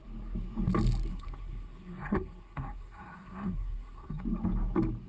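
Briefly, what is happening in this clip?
A canoe's hull knocking and scraping over river stones in shallow water, with water moving around it. The knocks come scattered and irregular.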